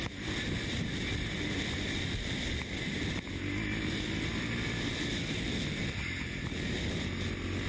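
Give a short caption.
Motocross motorcycle's two-stroke single-cylinder engine revving up and down under hard riding.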